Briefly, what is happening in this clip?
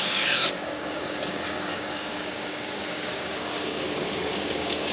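Brake shoe linings ground against a rotating abrasive drum.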